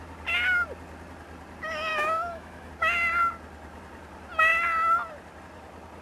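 Cat meowing four times, each meow under a second long, a second or so apart.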